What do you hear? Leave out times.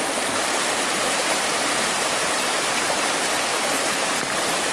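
Shallow rocky stream rushing and splashing over stones in a steady flow.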